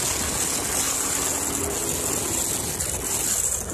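Predator 212cc single-cylinder four-stroke engine on a mini bike running steadily under way, mixed with an even rushing noise.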